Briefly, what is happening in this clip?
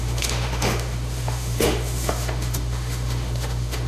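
Clear plastic clamshell cupcake container being handled, with irregular clicks and crackles of the thin plastic and taps of a table knife against it, over a steady low hum.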